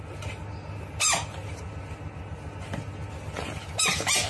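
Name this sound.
animal squawk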